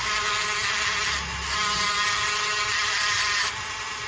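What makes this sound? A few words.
rotary tool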